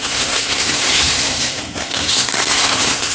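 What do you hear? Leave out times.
A strip of small plastic bags of diamond painting drills crinkling as it is handled and unfolded, with irregular crackles throughout. A faint steady hum runs underneath.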